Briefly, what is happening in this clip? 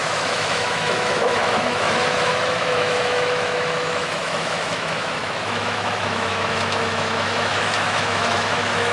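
Diesel engines of a tracked hydraulic excavator and an articulated dump truck running steadily, with hums that shift in pitch and come and go as the excavator's hydraulics lift and swing rock.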